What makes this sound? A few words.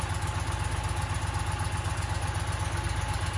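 motorcycle engine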